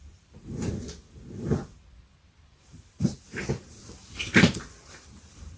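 Soft rustling and bumping of a bulky knitted bag being handled and turned close to the microphone, a few brief muffled knocks spread through, the strongest about four and a half seconds in.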